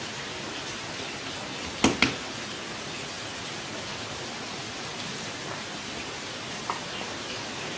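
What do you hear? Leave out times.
Dough being worked by hand on a floured table, heard as a few sharp knocks and slaps on the tabletop over a steady hiss.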